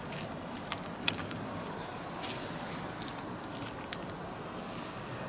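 Steady low outdoor background noise with a few short, sharp clicks, the loudest about a second in.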